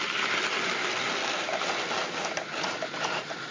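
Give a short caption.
Model railway freight train of tank wagons and a brake van running on sectional track: a small electric motor whirring and wheels clicking over the rail joints.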